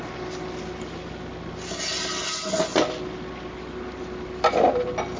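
Metal knocks and clinks as a removed gas burner head is handled and set down on a metal stand: one knock about two and a half seconds in, then a cluster of clinks near five seconds. A steady hum runs underneath.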